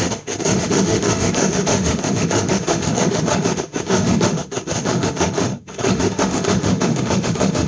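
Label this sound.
drywall saw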